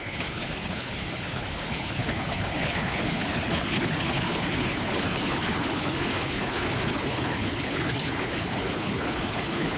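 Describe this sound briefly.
British Rail Class 31 diesel locomotive hauling a train of coaches past at low speed, engine running and wheels rolling on the track.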